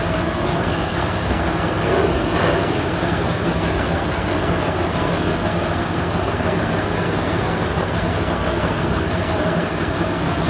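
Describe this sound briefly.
Steady low rumbling background noise with a faint low hum, even in level throughout.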